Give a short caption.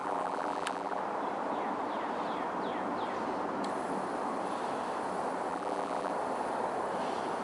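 Steady outdoor background noise with no words.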